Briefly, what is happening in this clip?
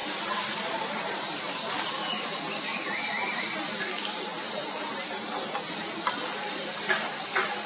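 Steady, high-pitched insect chorus droning without a break.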